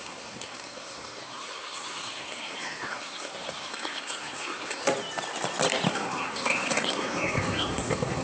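Hoofbeats of a show-jumping horse cantering over a sand arena, with two sharp knocks about four and a half and five and a half seconds in.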